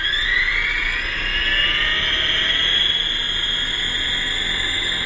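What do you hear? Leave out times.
GT Model QS8006 RC helicopter's electric motors spinning up the rotors.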